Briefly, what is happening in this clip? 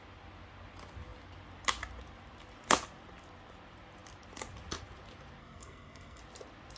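Scattered clicks, taps and light rustling of hands handling a cardboard trading-card booster box and cards, with a few sharper knocks.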